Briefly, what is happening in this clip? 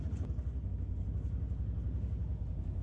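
Farm truck's engine running with a fast, even low throb, heard from the open cargo bed while driving.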